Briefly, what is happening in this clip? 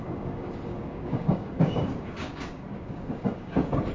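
Running noise of a JR East E127-series 0 electric train (Toyo GTO-VVVF), picked up near the floor of its motor car: a steady rumble with sharp wheel clacks over rail joints.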